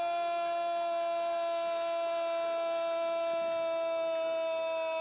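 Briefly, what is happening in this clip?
A football commentator's long drawn-out 'gooool' goal cry, one unbroken note held at a steady pitch.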